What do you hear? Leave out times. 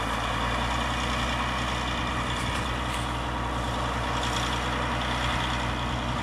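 A heavy tractor-type engine running steadily.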